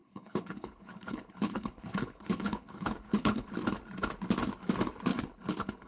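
Pump-style salad spinner being pushed down over and over, a rhythmic clatter of about three strokes a second as the basket of greens spins. It cuts off suddenly near the end.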